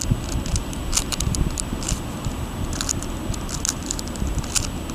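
Plastic stickerless 3x3 speed cube clicking as its layers are turned one-handed: an irregular run of sharp clicks with short pauses between turns.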